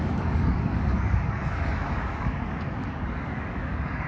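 Wind buffeting the microphone, a gusty low rumble, over a steady hiss of road traffic.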